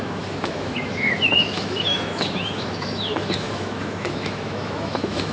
at the entrance to the funicular, center of Zagreb - layers of history
birds, pedestrians, trams, funicular (120 years old, one of the shortest in the world)